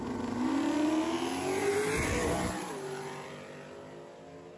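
Trans Am drag car on nitrous accelerating hard down the drag strip. The engine note climbs for about three seconds, drops at a gear change, then fades as the car pulls away.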